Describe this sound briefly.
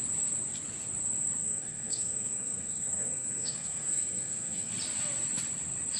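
Steady high-pitched drone of insects.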